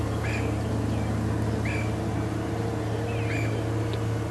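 Distant outboard motor running steadily at low speed while pushing a swamped pontoon boat, heard as a low drone across the water. A bird calls with short chirps three times over it.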